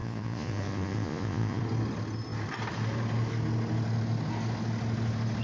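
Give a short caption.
Automated side-loading garbage truck running steadily at the curb.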